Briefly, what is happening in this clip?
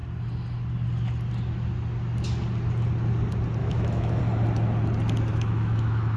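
A welcome mat burning on a grate over a hollow tree-stump fire: flames rushing, with scattered sharp crackles and pops, over a steady low hum.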